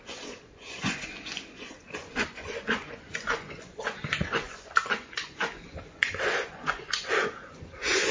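A person slurping seafood ramen noodles and kimchi and chewing, with many short wet smacks and a longer slurp near the end.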